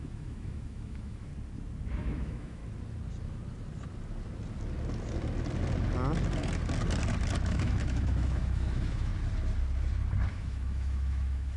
Berlin: Vermessungspunkt Friedel- / Pflügerstraße - Klangvermessung Kreuzkölln ::: 17.12.2010 ::: 16:12
Berlin, Germany, 17 December, 17:53